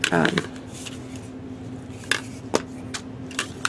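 A few separate sharp plastic clicks and taps as the cap is pulled off a can of Zippo butane fuel and the can and a handheld butane torch are turned over in the hands, ready for refilling.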